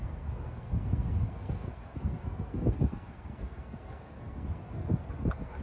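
Wind buffeting a phone microphone outdoors, an uneven low rumble that swells and drops in gusts.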